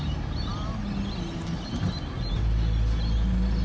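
Low rumble of a car heard from inside the cabin, growing stronger a little past halfway, with faint bird chirps in the background.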